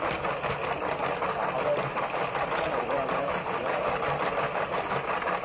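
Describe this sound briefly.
LEGO train's small electric motor whirring steadily while its wheels click and rattle along plastic track, heard from inside the moving carriage.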